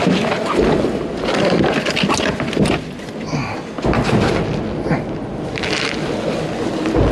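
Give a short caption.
Luggage being loaded into a car's open boot: a backpack and plastic-wrapped bags rustling, with irregular knocks and thuds as they go in against the trunk.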